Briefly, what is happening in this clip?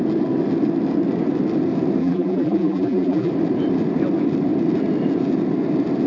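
Jet airliner cabin noise during the climb after takeoff: the engines and rushing air make a loud, steady, deep drone that does not change.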